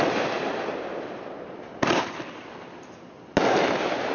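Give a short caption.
Phantom Fireworks Big Red One, a 500-gram, 12-shot consumer firework cake, firing shot after shot.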